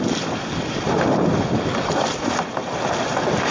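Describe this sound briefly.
Water rushing and splashing along the hull of a paraw outrigger sailboat under sail.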